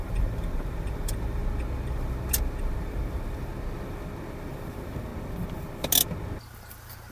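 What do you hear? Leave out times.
Car rumbling at low speed, growing quieter as it slows.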